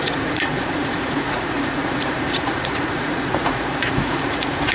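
Small metal precision screwdriver clicking and ticking against the plastic housing of a cordless precision screwdriver as it is being prised apart, with one sharp click about half a second in and a few fainter ticks after.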